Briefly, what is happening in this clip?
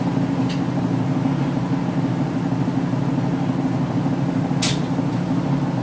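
Kitchen handling sounds: scattered light clicks and knocks of containers and utensils.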